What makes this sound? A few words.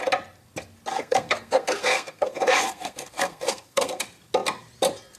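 metal scraping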